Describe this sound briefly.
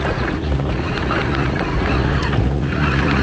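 Fishing reel being cranked during a fast lure retrieve, with water lapping at the boat and a steady low hum underneath.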